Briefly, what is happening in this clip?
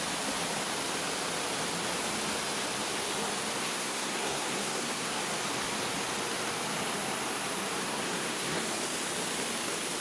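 Artificial waterfall pouring onto rockwork and into a pool, a steady rush of falling, splashing water heard close up.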